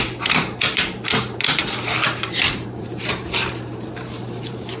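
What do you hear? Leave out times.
Sharp plastic clicks and taps of a black d-CON enclosed snap mouse trap being set and handled on a wooden tabletop.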